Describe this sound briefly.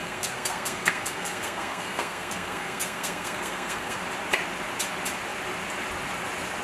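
A metal skimmer scrapes, stirs and knocks against the side of a large plov kazan full of rice in steaming liquid.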